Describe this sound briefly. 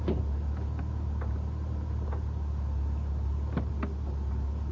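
Steady low rumble with a few scattered light clicks and knocks, among them a car door being opened.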